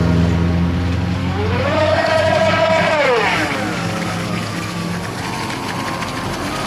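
The Leopard 5692 brushless electric motor of an MFA Spearfish RC speedboat whines at speed. Its pitch climbs steeply about one and a half seconds in, holds high, then drops back to a lower steady whine, over the hiss of the hull on the water.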